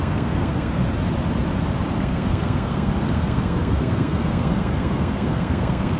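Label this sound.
river rapids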